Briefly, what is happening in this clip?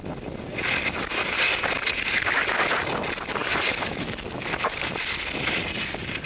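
Skis scraping and carving over firm snow through mogul turns, with wind buffeting the microphone.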